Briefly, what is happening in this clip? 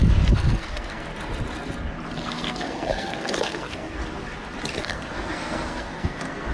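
Water splashing and sloshing at the side of a small boat as a bass is reeled in and swung aboard.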